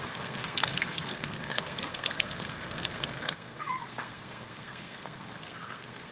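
Battered shark pieces deep-frying in a wok of hot oil: a dense crackling sizzle with many sharp pops, dropping abruptly to a quieter, steadier sizzle about three seconds in.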